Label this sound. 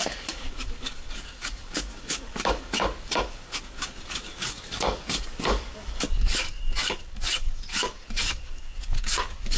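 knife scraping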